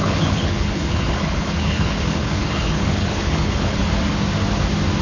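Steady noise with a low hum, which is the loudest thing, and a few faint short high beeps about a second apart, typical of a forklift's reversing alarm.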